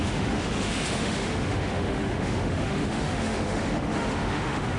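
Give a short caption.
Series 661 (EMD G16) diesel locomotive running steadily at speed, heard from the cab: a loud, even mix of its two-stroke diesel engine and its wheels rolling over the rails of a steel truss bridge.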